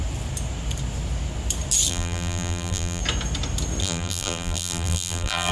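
Ratchet wrench clicking in irregular runs as a nut on a Toyota Hiace's front suspension is turned. The clicks start about one and a half seconds in and come more often after that, and a ringing pitched sound comes in near the end.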